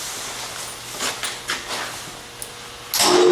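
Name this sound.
lathe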